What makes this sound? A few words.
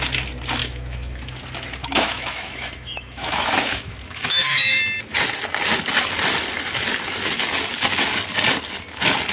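plastic wrapping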